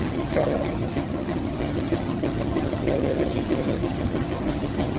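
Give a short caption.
Steady rushing of flowing water over a shallow rocky bed, with a low rumble underneath.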